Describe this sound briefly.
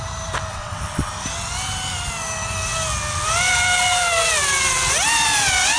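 FPV racing quadcopter's electric motors whining, their pitch swooping up and down with the throttle.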